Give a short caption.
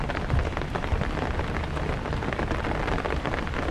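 Steady rain: a constant hiss with many sharp, close drop hits scattered through it.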